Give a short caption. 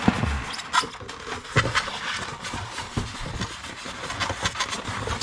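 Styrofoam packaging rubbing, squeaking and scraping as the foam trays are pressed together and pulled apart around a boxed die-cast truck.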